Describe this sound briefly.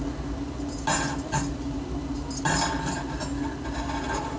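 Spoon clinking and tapping in a small glass bowl of flour paste, with soft rustles and taps of a samosa pastry sheet being handled on a stone countertop. Several short clinks are spread through, over a steady low hum.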